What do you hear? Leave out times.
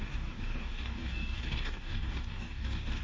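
Can-Am Spyder ST Limited three-wheeled motorcycle's V-twin engine running steadily at road speed, a continuous low rumble with road and air noise over it.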